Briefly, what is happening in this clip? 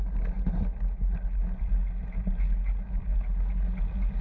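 Mountain bike ridden along a snowy trail, heard from a camera riding with it: a constant heavy low rumble of wind on the microphone, with tyre noise and small knocks and rattles of the bike over the snow.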